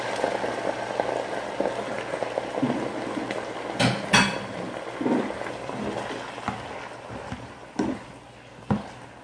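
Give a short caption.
Watery sweet and sour sauce sizzling and bubbling as it hits a hot pan of fried chicken and vegetables.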